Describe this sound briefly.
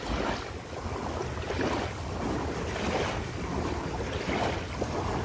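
Wind rumbling on the microphone by open water.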